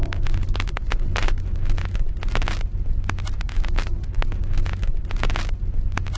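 Dense, irregular crackling and clicking over a low, steady rumble.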